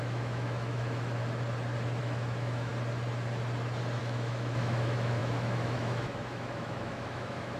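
Steady low mechanical hum with an even hiss over it; the hum drops off about six seconds in, leaving the hiss a little quieter.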